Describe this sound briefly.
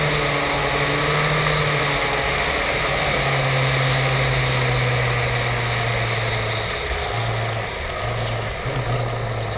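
Suzuki GSX-R750 K5's inline-four engine running at steady cruising revs under heavy wind rush over the microphone.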